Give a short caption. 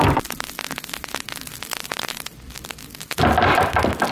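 Plastic paint markers clattering against each other and a wooden tabletop as they are tipped out of a pouch and spread by hand. This is heard as bursts of sharp clicks, with a run of quicker, lighter clicking later on.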